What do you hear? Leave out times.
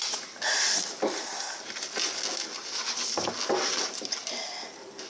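Hushed, whispered voices with scattered sharp taps and knocks close to the microphone, as hands shift on a wooden tabletop.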